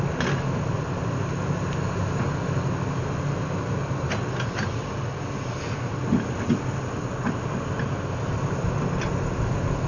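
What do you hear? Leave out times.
SANY SY365H crawler excavator's diesel engine running steadily under work, with knocks and scrapes as the bucket drags through soil and stones.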